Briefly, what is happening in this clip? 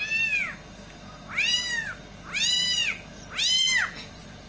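Young kittens meowing repeatedly for their mother cat.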